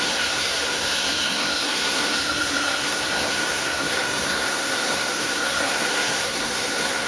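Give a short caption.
Ikegai NB130P CNC horizontal boring mill running: a steady loud hiss with a constant high whine over it and fainter lower hums.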